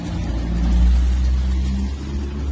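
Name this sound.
vehicle engine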